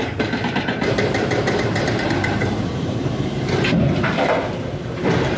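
Heavy diesel engine running steadily, with a few short louder sounds about three and a half to five seconds in.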